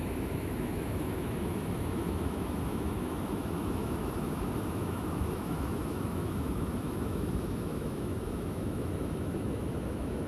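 Whitewater rushing steadily over granite ledges in rapids and a small waterfall, a constant, fairly loud noise.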